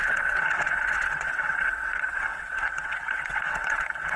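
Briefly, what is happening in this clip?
Mountain bike riding over a rough dirt singletrack, heard through a camera carried by the rider: a steady rushing noise with frequent knocks and rattles as the bike goes over bumps.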